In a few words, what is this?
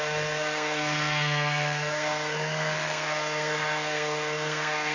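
orbital sander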